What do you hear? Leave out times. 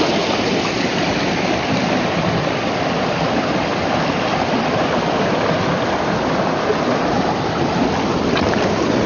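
Shallow, rocky creek rushing and splashing over stones in small riffles: a steady, even rush of running water.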